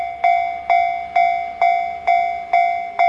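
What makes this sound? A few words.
crossing bell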